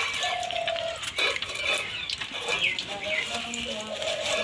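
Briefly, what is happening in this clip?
Mustard oil poured from a plastic bottle into a metal kadai on a wood-fired clay stove.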